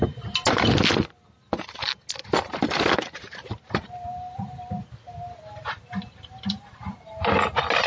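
Handling of a nitrogen filling hose's metal end fitting at a fire extinguisher's valve: clinks and scrapes, with loud noisy bursts for over a second at the start and for about a second near the end.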